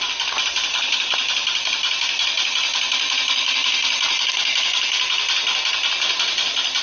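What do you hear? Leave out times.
Battery-operated toy train set running around its track.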